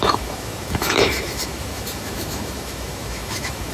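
Marker tip scratching across paper in two short, quick strokes, about a quarter second and a second in, then faint light rubbing.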